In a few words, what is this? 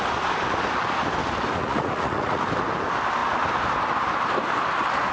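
wind noise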